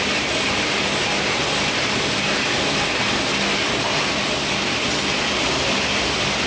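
Hamada RS34 offset printing press running steadily while printing, a fast, even mechanical rhythm over a constant hum. There is one short click about four seconds in.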